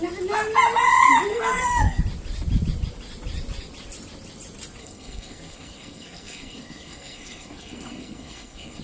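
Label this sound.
rooster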